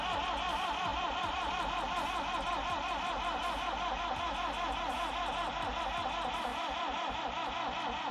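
Electric starter motor cranking the John Deere 717 tractor's diesel engine on and on without it firing, its whine rising and falling several times a second with the compression strokes, then cutting off suddenly at the end. The engine will not keep running on its own, and the cranking is draining the battery flat.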